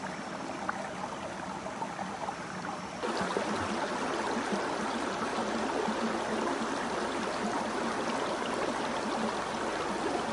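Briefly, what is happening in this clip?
A stream running with a steady rushing trickle.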